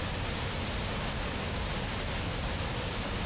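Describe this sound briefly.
Kvinnafossen, a tall waterfall, pouring down a rock face and rushing through the gully below: a loud, steady, unbroken sound of heavy falling water.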